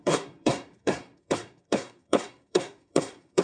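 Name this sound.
hammer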